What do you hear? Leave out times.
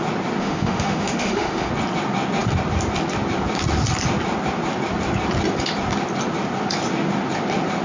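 Eating sounds: crisp papad being snapped and crunched, scattered sharp crackles, with light clinks on steel plates and bowls, over a steady background hiss.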